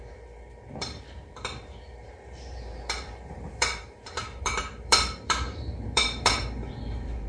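Metal utensil clinking and scraping against a ceramic plate as chopped banana is pushed off it into a pot: about a dozen sharp taps, coming faster from about two and a half seconds in.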